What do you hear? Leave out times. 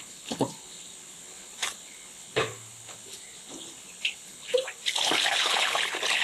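Kitchen work: scattered clinks and knocks of utensils and dishes.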